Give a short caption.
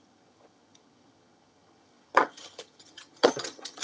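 Light clicks of a brass lock cylinder and picks being handled.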